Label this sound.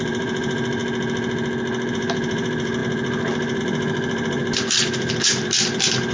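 sanding pad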